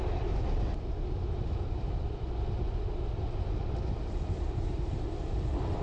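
Wind buffeting the microphone while cycling: a steady low rumble with a hiss over it.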